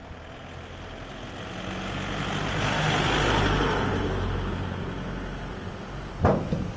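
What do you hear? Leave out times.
A motor vehicle passes close by.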